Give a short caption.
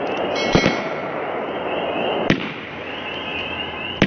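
A 19-shot, 200-gram consumer firework cake firing in sequence.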